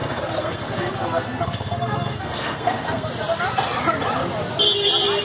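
People talking in the background of an open-air market, with a short horn toot near the end.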